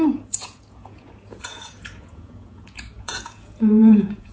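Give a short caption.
A person chewing mouthfuls of instant noodles, with light clicks of chopsticks and a fork against the plate. Three short hums are heard between bites.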